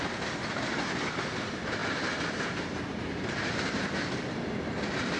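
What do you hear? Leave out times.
Diesel freight train passing close by, its RF&P locomotive rumbling.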